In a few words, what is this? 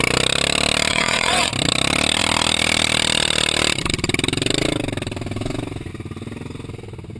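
ATV engine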